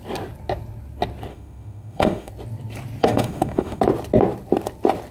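Metal fork stirring runny oat pancake batter in a plastic jug, clicking and knocking against the jug's sides in quick, irregular strokes that start about one and a half seconds in.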